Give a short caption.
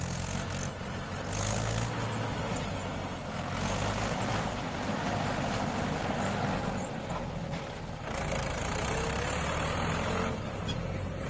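Mahindra 585 DI Power Plus tractor's four-cylinder diesel engine running while it hauls a fully loaded trolley.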